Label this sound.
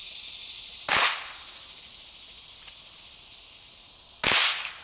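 rifle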